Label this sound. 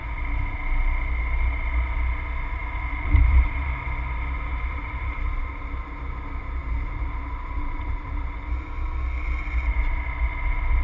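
car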